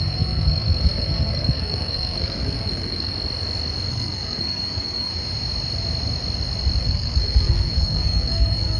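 Crickets trilling in a steady, unbroken high-pitched chorus, over a low, uneven rumble.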